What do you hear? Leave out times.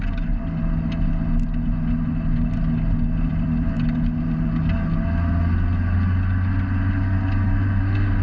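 Race-prepared Neon's four-cylinder engine heard from inside the cabin, running at fairly steady, moderate revs that drift gently up and down, with scattered clicks and rattles.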